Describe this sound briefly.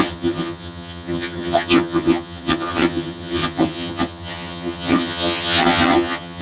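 Plastic car tail light housing being handled: irregular light clicks, taps and rubbing of hard plastic as the lamp assembly is turned in the hands and its clips are lined up.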